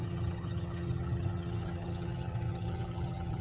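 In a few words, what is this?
tractor engine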